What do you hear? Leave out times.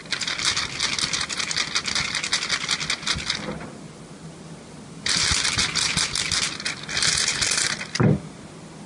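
Feather wand cat toy rustling and crinkling in repeated bursts as it is swished through the air. Several bursts end in a sharp thump as a cat lands on the wooden floor after a jump, about five thumps in all.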